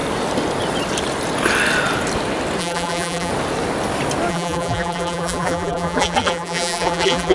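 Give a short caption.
Water poured from a metal kettle into a pressure cooker of frying buffalo meat over a wood fire, a steady rushing pour.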